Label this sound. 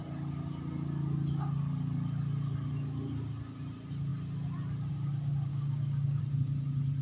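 engine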